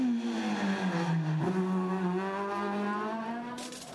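Renault Clio rally car's engine at high revs, the pitch falling steadily as the car slows for a bend, then jumping up about one and a half seconds in as it downshifts, and holding fairly steady through the corner. A short burst of noise comes just before the end.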